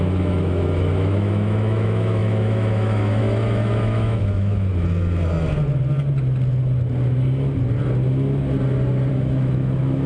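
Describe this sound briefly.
Euro Rod race car's engine at racing revs, heard from inside the car.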